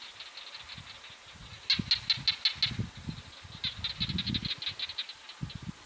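A chorus of barking geckos calling in rapid runs of sharp clicks. A loud, close run of about seven clicks comes about two seconds in, and a longer run follows a second later, over fainter callers clicking throughout.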